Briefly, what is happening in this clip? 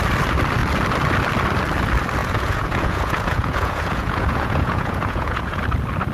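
Wind rushing over the microphone.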